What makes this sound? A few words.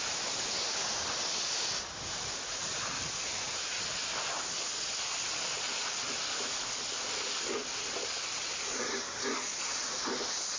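fire hose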